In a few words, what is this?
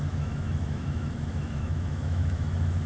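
boat engine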